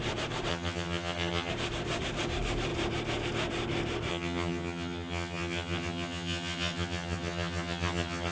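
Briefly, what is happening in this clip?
Sandpaper being rubbed by hand over a fiberglass canoe hull in quick, even back-and-forth strokes, roughing the surface so the patch resin will stick.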